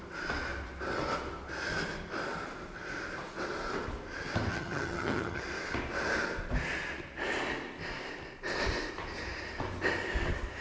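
A person breathing hard in quick, even puffs while walking up stairs, near the end of an 18-floor climb, with footsteps on the stair treads.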